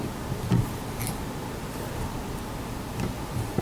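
A few faint, sharp snips and clicks of small fly-tying scissors trimming material at the fly's head, over quiet room tone.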